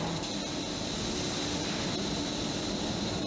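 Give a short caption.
Trumpf Trumatic 260 Rotation CNC punch press running: a steady mechanical din with a low hum.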